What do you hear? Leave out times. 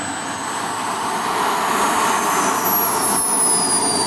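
Miniature turbine engine of a radio-controlled F-16 model jet running as the model taxis.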